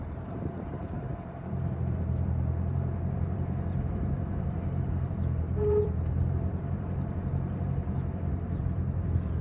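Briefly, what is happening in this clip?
New Holland 1282 Haycruiser self-propelled baler's four-cylinder 170 cubic inch Ford engine running steadily as the baler drives slowly down off a trailer.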